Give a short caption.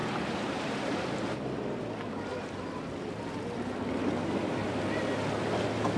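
Vintage amphibious cars driving through shallow lake water and out onto the shore: engines running with a steady low hum under water splashing and churning around the hulls.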